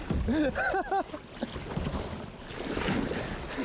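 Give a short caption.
Water rushing and splashing against a Pelican kayak's bow as it is paddled hard through the wakes of other kayaks, with wind buffeting the microphone.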